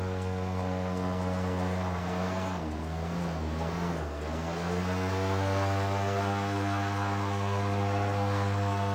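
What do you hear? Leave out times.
Airboat's engine and propeller running steadily.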